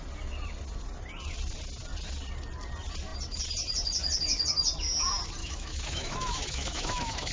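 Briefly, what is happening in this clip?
Outdoor nature ambience: scattered faint bird chirps over a steady low rumble.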